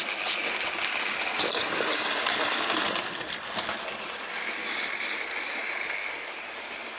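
Model railway train running along the track: a scatter of irregular clicks from the wheels over rail joints and points in the first half, then a faint steady whine.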